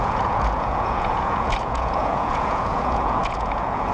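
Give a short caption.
Steady rush of wind on a moving bicycle's camera microphone, mixed with freeway traffic noise from the lanes alongside.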